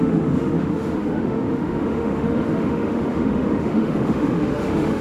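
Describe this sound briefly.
Metro train heard from inside the car as it pulls out of a station.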